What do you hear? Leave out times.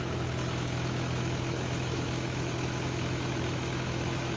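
Mahindra 575 DI tractor's diesel engine driving a Sonalika PTO paddy thresher, a steady machine drone of engine and spinning threshing drum.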